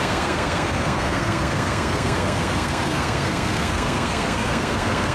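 Steady rush of a mountain waterfall and stream, an even hiss of falling water.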